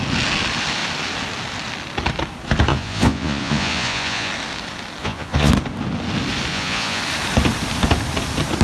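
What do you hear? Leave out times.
Fireworks display.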